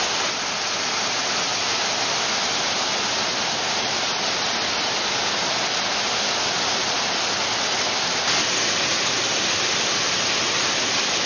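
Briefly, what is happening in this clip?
Small waterfall pouring into a stream pool.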